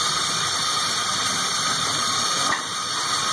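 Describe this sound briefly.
Gas stove burner hissing steadily, with a few sharp clicks.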